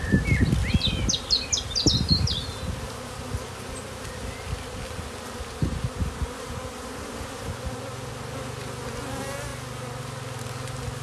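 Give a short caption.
Honeybees humming around an opened hive while its frames are handled, a steady low hum.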